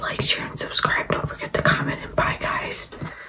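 A young woman whispering, stopping about three seconds in.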